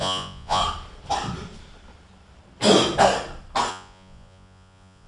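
A man coughing hard: four harsh coughs in quick succession, then after a short pause three more, louder.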